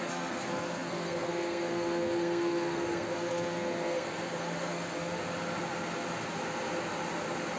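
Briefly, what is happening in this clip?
Steady machine whir and hiss, like a fan or air conditioner running, with a low hum that fades in and out.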